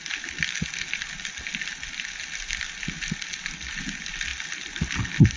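Underwater ambience: a steady crackling typical of snapping shrimp on a rocky reef, with a quick run of four low thumps near the end.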